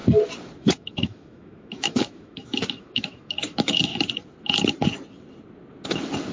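Handling noise: a string of irregular light clicks and rattles, then a steady hiss starts about six seconds in.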